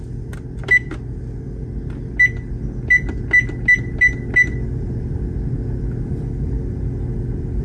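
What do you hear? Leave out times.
Frigidaire electric range's touchpad control panel beeping as its keys are pressed to set the oven to bake at 375° and preheat: seven short high beeps.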